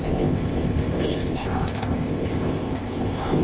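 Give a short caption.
Cabin running noise of a Puyuma Express tilting electric train: a steady low rumble of wheels on rail and traction gear, with scattered light clicks and rattles.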